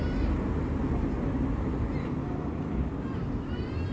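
A few short, high-pitched arching calls, once near the start and again near the end, over a steady low rumble of street noise.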